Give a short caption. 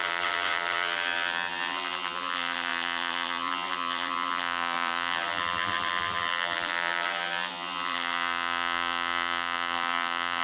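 1940s Bantam 19 two-stroke spark-ignition model engine running at high speed on a 9x6 wooden propeller, a steady high-pitched buzz.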